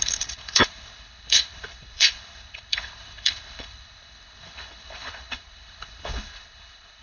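Keys jangling in a door lock, then a series of five sharp clicks over the next three seconds, the last as a wall plug socket switch is pressed.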